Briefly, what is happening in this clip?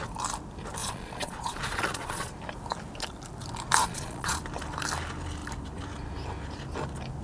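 Close-miked chewing of a Checkers Steakhouse Double burger with crispy onions: irregular wet mouth clicks and soft crunches over a low steady hum.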